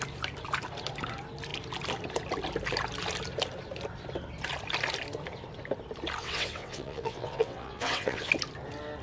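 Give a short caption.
Water scooped and poured over pumpkins in a metal basin, splashing in two longer pours, with many small knocks and splashes as the pumpkins are washed by hand. Chickens call briefly in the background a couple of times.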